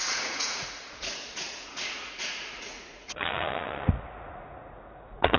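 Airsoft gunfire echoing in a large room: about nine sharp cracks at two to three a second. After a lull with one low thump, a quick burst of rapid shots comes near the end.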